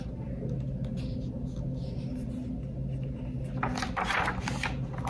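A page of a hardcover picture book being turned: a brief papery rustle and flap about four seconds in, over a low steady hum.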